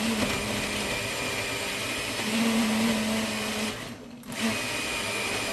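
Countertop blender running, blending a smoothie of yogurt, bananas, ginger and coconut cream. It cuts out briefly about three and a half seconds in and starts again.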